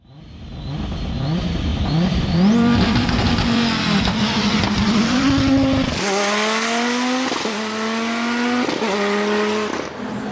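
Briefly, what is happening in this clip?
Audi Sport Quattro S1 E2 rally car's engine at full throttle, rising in pitch through each gear and dropping back at each of many quick upshifts. A thin high whine runs above the engine note.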